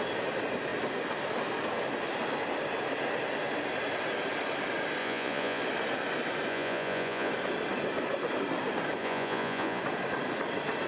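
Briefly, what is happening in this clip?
Covered hopper cars of a freight train rolling past at close range: a steady, unbroken rumble and clatter of steel wheels on the rails, with faint ringing tones above it.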